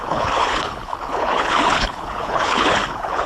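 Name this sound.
wading water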